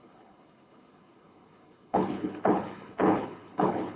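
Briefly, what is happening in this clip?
Whiteboard duster wiped across a whiteboard.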